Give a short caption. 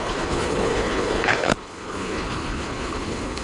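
Motor scooter riding along, its engine running steadily under wind and road noise.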